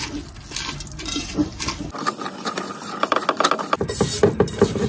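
Hand mixing raw rice and lentils with spices and oil in a rice cooker's non-stick inner pot: the grains rustle and patter against the pot in quick, irregular ticks, with a few sharper clicks about four seconds in.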